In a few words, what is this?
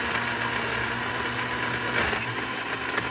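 blender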